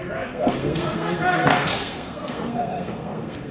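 People talking in Dutch, with two short hissing noises about one and two seconds in.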